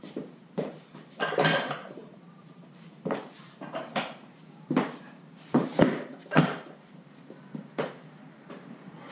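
Metal clinks and knocks of a loaded barbell's plates and sleeve being handled: about a dozen sharp strikes, the loudest a ringing clank about one and a half seconds in.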